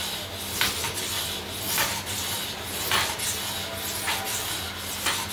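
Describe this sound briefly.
Victorinox Swiss Army knife blade being sharpened on a 1000-grit whetstone.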